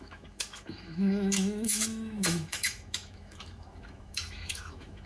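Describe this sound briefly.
Person eating pho close to the microphone: slurping noodles and chewing, with wet mouth clicks and smacks.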